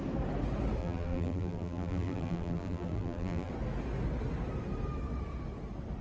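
Steady, low rumbling background noise of an airport jet bridge and terminal corridor as a crowd of passengers walks through, with no distinct footsteps standing out.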